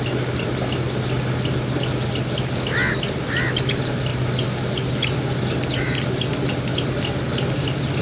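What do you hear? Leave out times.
Birds chirping in steady fast series of short high notes.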